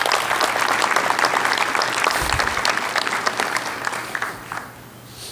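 Audience applauding, a dense patter of many hands clapping that thins out and fades about four and a half seconds in.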